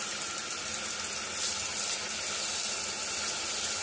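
Kitchen mixer tap running full open, a steady stream of water splashing into the sink. The hot tap is open to draw hot water from the combi boiler.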